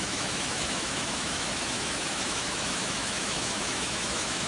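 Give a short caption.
Waterfall.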